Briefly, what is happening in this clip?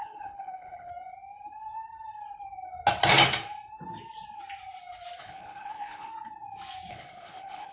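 Stainless-steel dishes being washed.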